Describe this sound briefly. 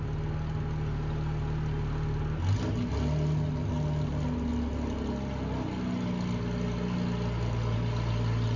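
Porsche 718 Cayman GT4's 4.0-litre flat-six running on a chassis dyno through a non-silenced titanium race exhaust, held at steady engine speeds.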